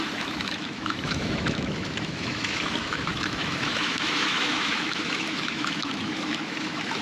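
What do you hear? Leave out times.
Choppy inlet water sloshing and washing against rocky shoreline, with wind buffeting the microphone in a steady rushing noise.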